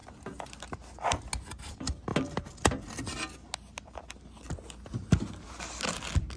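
Irregular plastic clicks and scrapes as wire-harness connectors are unplugged and a dishwasher control board is worked out of its plastic housing, with two sharper clicks near the end.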